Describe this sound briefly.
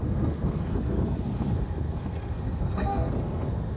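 Wind rumbling on the microphone of a phone tied to a moving bicycle, with road noise underneath.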